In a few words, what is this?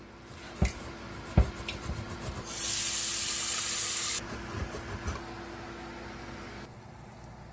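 pouring water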